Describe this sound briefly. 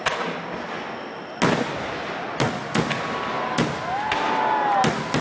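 Starmine barrage of aerial firework shells bursting one after another.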